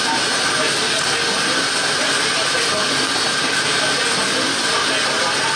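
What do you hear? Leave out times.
Steady hiss of commercial bakery ventilation and oven fans, with a constant high whine running through it. A few sharp knocks stand out, about four in all.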